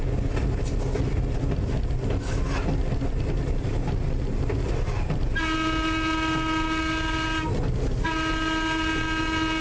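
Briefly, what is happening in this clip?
Steady running rumble of North Shore Line interurban electric car 749, heard from inside the car, with wheels clicking over rail joints.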